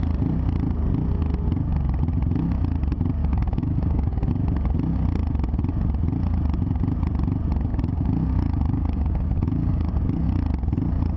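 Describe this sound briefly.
Steady, loud low rumble of an off-road vehicle's engine idling while the vehicle sits still.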